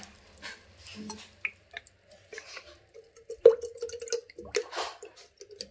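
Cooking oil poured from a bottle into a stainless steel jug. The pour begins about three and a half seconds in with a sharp clink, then trickles and splashes with a ringing note from the steel vessel. Before it come a few light handling clicks.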